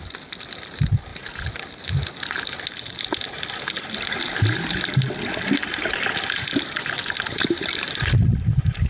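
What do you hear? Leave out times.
Muffled underwater gurgling and rushing of water, heard from beneath the surface, with irregular low rumbles and a bubbly crackle throughout.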